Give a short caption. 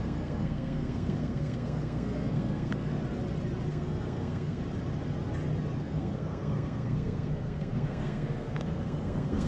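Steady hum of a supermarket's refrigerated display cases and ventilation.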